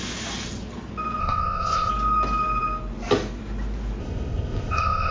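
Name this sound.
faucet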